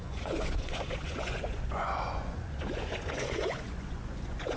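A hooked fish splashing and thrashing at the water's surface in several short bursts as it is reeled in to the bank.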